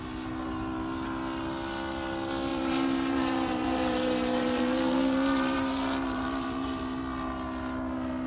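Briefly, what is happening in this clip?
Engine and propeller of a radio-controlled Seagull Extra 300 model aerobatic plane buzzing steadily in flight.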